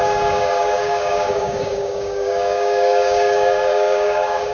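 Locomotive whistle sounding one long, steady note of several pitches together, cutting off near the end.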